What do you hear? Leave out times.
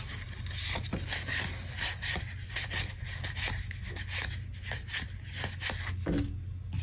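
Magic: The Gathering trading cards being flicked through in the hands, a run of soft card-on-card clicks and slides.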